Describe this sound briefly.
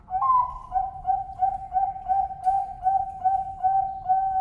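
Male Bangkok perkutut (zebra dove) cooing.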